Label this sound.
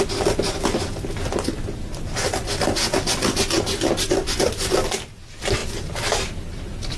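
cardboard cutting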